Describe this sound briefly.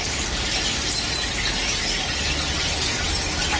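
Water from an onyx limestone fountain stone, welling up from its drilled top and trickling down over the stone's ledges into a gravel-covered basin. The water makes a steady patter of many small drips.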